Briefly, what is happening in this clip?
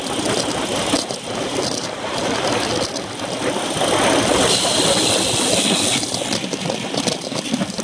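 Wind rushing over a handlebar-mounted camera's microphone on a road bike at racing speed, mixed with the bike's rumble over the road surface. The noise rises and falls unevenly throughout.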